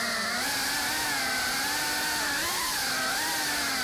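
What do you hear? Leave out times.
Whine of a GEPRC CineLog35 cinewhoop's four brushless motors and ducted propellers, the pitch rising and falling continuously with throttle.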